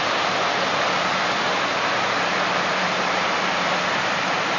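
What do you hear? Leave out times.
Surf washing onto a sandy beach: a steady, even hiss of breaking waves with no pauses.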